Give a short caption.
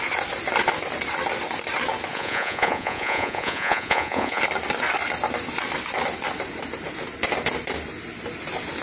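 Cauliflower in curry gravy sizzling in an aluminium frying pan on a gas flame.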